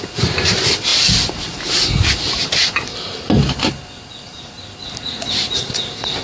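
Bumps and knocks from handling near the microphone, the sharpest about three seconds in. Then a bird chirps in a fast, even run of high notes over the last couple of seconds.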